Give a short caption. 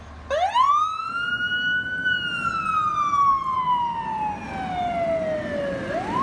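Fire engine rumbling at low speed, with short evenly spaced beeps.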